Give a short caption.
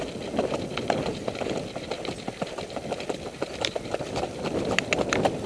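Horse hoofbeats on a dirt trail, heard from the saddle as a run of sharp clicks over a steady rushing noise.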